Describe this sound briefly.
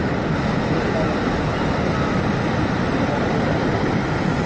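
Steady rushing of a swollen, muddy river running fast over rocks and gravel bars.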